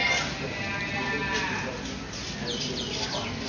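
An animal's drawn-out, wavering cry trails off in the first moment. After it comes a run of short, high chirps, each falling in pitch, several a second.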